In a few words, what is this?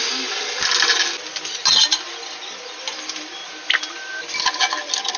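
sheet metal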